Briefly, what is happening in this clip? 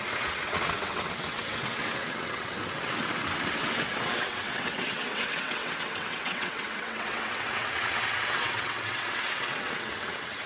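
OO gauge model diesel locomotive and its wagons running along the layout's track: a steady, noisy rattle and hum of the small motor and wheels on the rails that swells and fades a little as the train passes.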